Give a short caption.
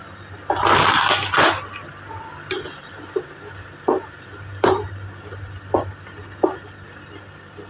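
Wooden spatula stirring shrimp and crab balls in a butter sauce in a metal pan.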